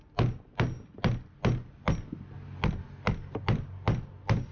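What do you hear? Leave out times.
Hand-tool work tightening an underslung spare tire's mount.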